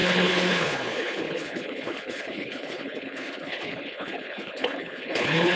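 An electric machine motor hums, winds down and stops about half a second in, then spins back up to a steady hum near the end. In between, shovels scrape and crunch in crushed stone.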